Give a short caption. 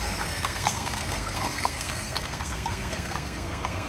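Draft horses' hooves clip-clopping on the paved street as a team pulls a wagon past, over the chatter of a crowd.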